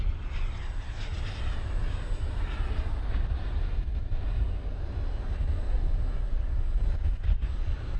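Xicoy 132 model turbojet of a radio-controlled F-35A jet running in flight, a steady jet hiss whose tone sweeps up and down as the plane passes, over a heavy low rumble.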